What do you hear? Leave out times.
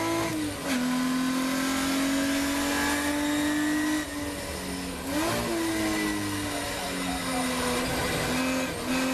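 Ford Capri V6 race car engine at racing speed, heard onboard. The engine note climbs slowly through the revs and its pitch drops or jumps suddenly at about five gear changes.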